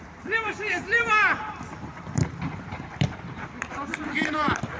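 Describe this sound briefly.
Distant shouts of footballers calling to each other across the pitch, coming in short bursts, with a few sharp knocks of the ball being kicked.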